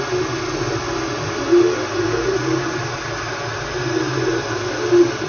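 QIDI X-CF Pro 3D printer printing: the steady whir of its fans with a hum that wavers in pitch as the print head moves over the bed.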